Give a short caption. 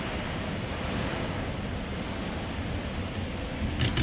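Steady rush of heavy thunderstorm rain and gusting wind.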